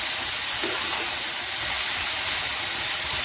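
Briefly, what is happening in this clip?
Diced onions and green capsicum sizzling in oil in a small pan, stirred with a metal spoon that clicks and scrapes against the pan now and then.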